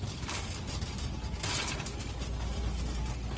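Shopping cart rolling over a tiled store floor: a steady low rumble from the wheels, with brief rattles about a second and one and a half seconds in.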